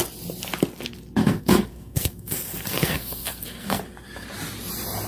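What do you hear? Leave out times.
Plastic packaging crinkling and rustling as it is handled and pulled open, with a padded plastic wrap being removed from a radio, punctuated by a few sharper, louder crackles or rips.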